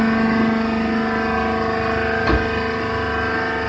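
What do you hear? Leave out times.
Wood shaving baler machine running: a steady mechanical hum made of several held tones.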